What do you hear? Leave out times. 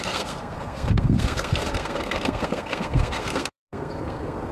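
Yellow track-maintenance train rolling past, its wheels and wagons clattering and knocking irregularly on the rails.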